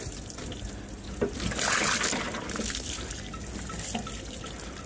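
Water trickling and dripping off a bicycle camper trailer and its roof solar panel just after they are rinsed with a jug of water, with a brief louder splash about two seconds in.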